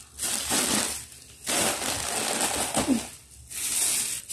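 Plastic grocery packets and bags crinkling and rustling as they are handled and set down, in three bursts with short pauses between.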